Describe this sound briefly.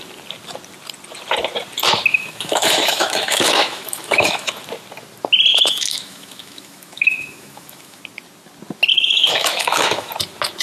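Ducklings pecking and nibbling dry feed pellets from a plastic cup: rapid clicks and crunches in bursts, with short high duckling peeps now and then.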